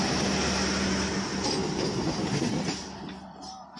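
Passenger train coaches rolling past close by: a loud rumble of wheels on the rails with a steady hum and a few sharp clacks over the rail joints. The noise dies away from about three seconds in as the last coach passes and pulls away.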